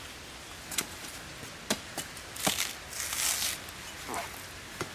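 Machete blows chopping into the fibrous trunk and leaf bases of a coconut palm, a handful of sharp knocks with rustling and tearing of palm fibre between them.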